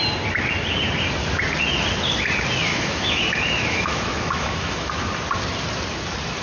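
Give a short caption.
Steady rain, with birds chirping over it several times.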